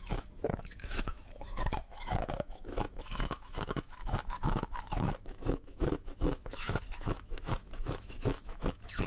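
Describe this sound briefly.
Hard frozen ice pieces being bitten and chewed close to a clip-on microphone.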